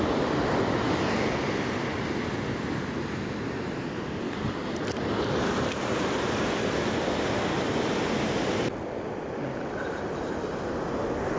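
Surf breaking and washing up a sandy beach, a steady loud rush of waves; its higher hiss drops suddenly about nine seconds in.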